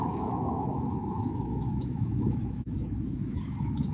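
Outdoor street ambience: a steady low rumble with light, irregular clicks from a person and a dog walking on a concrete sidewalk.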